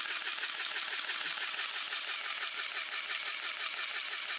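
Pulse M74DP battery-powered airsoft carbine firing on fully automatic: a continuous, rapid, even rattle of its motor-driven spring mechanism cycling and shooting BBs. Its rate of fire is sagging because its four AA batteries are running low.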